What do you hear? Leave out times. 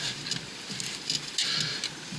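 Irregular metallic clicks, taps and knocks as a new coolant pump for a Renault 1.5 dCi engine and its bolts are handled and fitted against the engine block by gloved hands.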